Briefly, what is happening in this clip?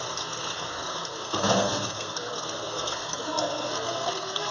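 Consul CWG12 top-loading washing machine filling its tub with water for the rinse: a steady rush of water pouring in.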